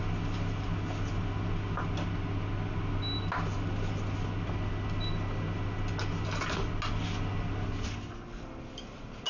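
Wooden spatula stirring foaming syrup and knocking against a stainless steel saucepan, with scattered scrapes and knocks over a steady low hum that stops about eight seconds in. Near the end there is one loud clank of the pot.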